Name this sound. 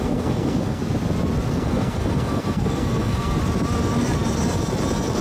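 RC boat engine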